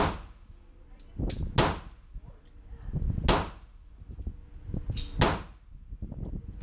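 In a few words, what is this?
pistol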